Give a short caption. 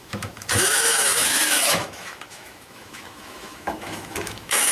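Cordless drill-driver driving screws through a wooden strip into the door frame.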